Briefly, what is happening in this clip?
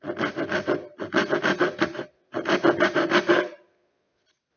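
Steel blade scraped rapidly back and forth across the edge of a wooden board, in three bursts of quick strokes after a couple of single strokes.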